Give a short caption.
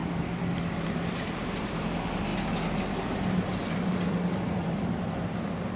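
Cars driving past on the road, a steady engine hum with tyre noise.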